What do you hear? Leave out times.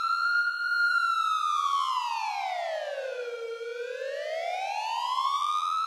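Siren-like wailing tone that slowly rises and falls in pitch, about two full sweeps up and down.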